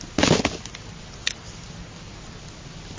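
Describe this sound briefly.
A few sharp cutting clicks as a small blade slices curls off a soft block.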